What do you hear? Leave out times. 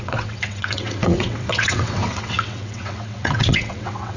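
Mutton pieces and water being stirred with a wooden spatula in a stainless steel pot: irregular wet squelches and light knocks, a few louder than the rest, over a faint low hum.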